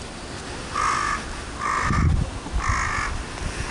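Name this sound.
crow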